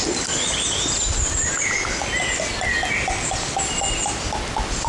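Woodland birds singing and calling, several overlapping chirps and warbles. Near the end comes a quick run of soft ticks, about five a second.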